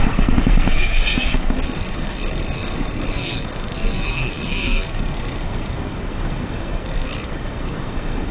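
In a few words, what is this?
fishing reel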